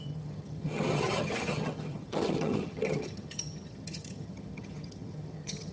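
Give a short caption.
Small metal tubing and fittings being handled and fitted onto a stainless steel pneumatic pump motor: scattered light metallic clicks and clinks.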